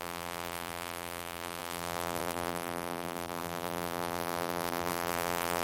Sizihwan, Gushan District, Kaohsiung - on the beach
Sound of the waves, on the beach
Zoom H2n MS+XY